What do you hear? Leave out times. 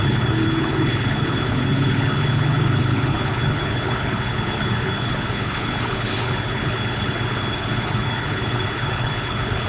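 Steady low hum of an aquarium air pump running, with a faint steady high-pitched whine.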